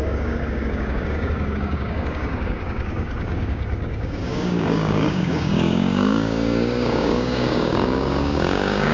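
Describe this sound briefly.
Motorcycle engines: a steady low engine rumble close by.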